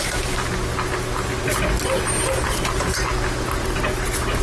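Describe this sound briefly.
Hand tap cutting threads in an aluminium bar, turned by a T-handle tap wrench, making faint scratchy clicking and creaking as it bites and chips break.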